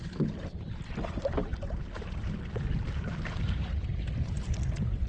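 Water splashing beside a small boat's hull as a hooked tarpon thrashes at the surface, over a steady wind rumble on the microphone.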